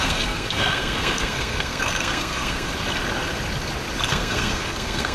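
Double-bladed kayak paddles dipping and splashing in river water, stroke after stroke, over a steady wash of moving water. The sound is muffled by a GoPro's waterproof case.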